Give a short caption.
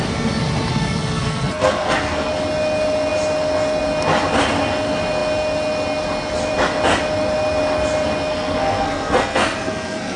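Bombardier Flexity 2 tram running along its track, heard from inside the car: a continuous rumble of wheels on rail under a steady electric whine.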